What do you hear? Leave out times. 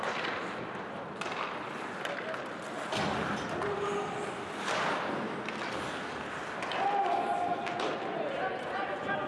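Ice hockey play echoing in an arena: skates scraping the ice, with sharp knocks of sticks, puck and bodies against the boards at scattered moments.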